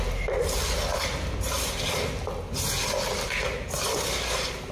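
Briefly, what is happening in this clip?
Hands squeezing and tossing salted sliced onions with curry leaves in a stainless steel bowl.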